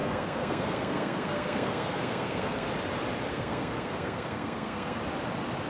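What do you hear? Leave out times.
Small surf on a sandy beach: a steady rush of waves breaking and washing up the sand.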